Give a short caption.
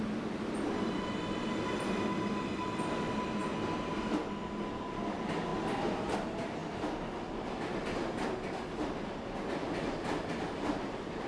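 Converted R188 subway train leaving the station.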